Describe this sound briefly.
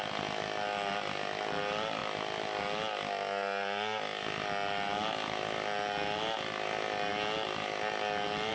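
Stihl 070 two-stroke chainsaw running at high revs while cutting a log, its pitch wavering up and down as the chain bites and eases under load.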